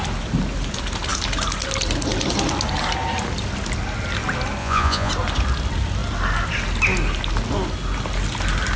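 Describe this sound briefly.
Pond ducks calling.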